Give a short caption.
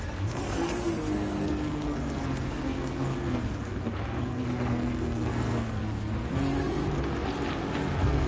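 Jet ski engine running at speed across open water, its pitch rising and falling as it goes, over the wash of water.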